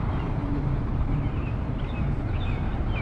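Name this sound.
ambient noise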